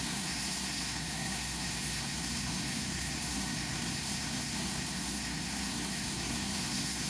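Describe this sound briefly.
Norwood portable band sawmill's engine running.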